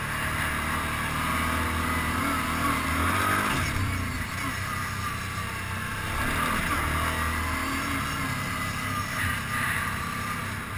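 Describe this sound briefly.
ATV engine running steadily as the quad rides a rough dirt trail.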